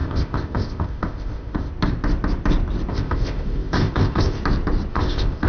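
Chalk on a blackboard: a rapid, irregular run of short taps and scratches as Chinese characters are written stroke by stroke. The strokes grow sharper and closer together about three and a half seconds in.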